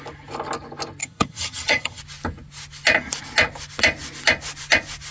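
Sharp mechanical clicks from work on the engine around the newly fitted accessory belt. They come scattered at first, then settle into a steady beat of about two clicks a second from about three seconds in.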